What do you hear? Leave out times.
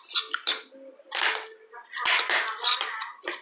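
A series of sharp clicks and knocks.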